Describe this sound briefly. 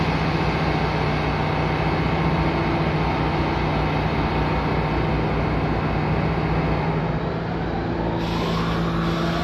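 New York City subway A train standing at the platform, its steady hum running throughout.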